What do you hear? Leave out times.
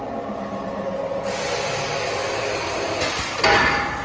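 Tube laser cutting machine moving its front chuck along the bed.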